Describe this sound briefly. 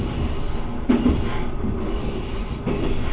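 A single-car diesel railcar running along the line, heard from inside the car: a steady engine and running hum.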